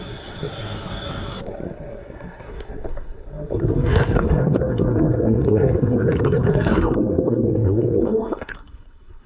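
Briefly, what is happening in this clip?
Scuba diver breathing underwater during a safety stop.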